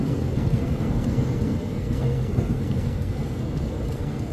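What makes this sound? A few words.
rain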